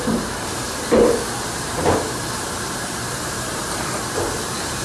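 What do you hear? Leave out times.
Room tone.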